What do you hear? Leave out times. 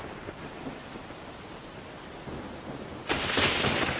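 Thunder with steady rain.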